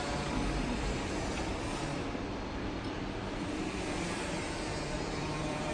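Automatic double-sided sticker labeling machine running: a steady mechanical whir and hiss from its conveyor and belt drives as glass bottles pass through.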